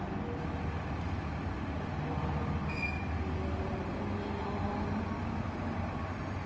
my neighbor practicing her vocal skills, funny how you could hear the occasional audio-feedback in those speakers
"What we hear is mostly noise. When we ignore it, it disturbs us. When we listen to it, we find it fascinating." John Cage from Silence